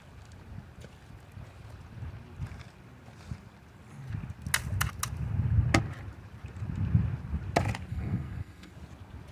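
Green plastic gold pan being handled and set down into a plastic classifier on gravel: several sharp plastic knocks between about four and a half and seven and a half seconds in, over a low rumble.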